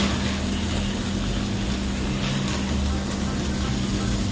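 Browned chicken pieces sizzling steadily in oil in a hot pan, with a few light scrapes and clinks of a spatula as the pieces are lifted out onto a plate.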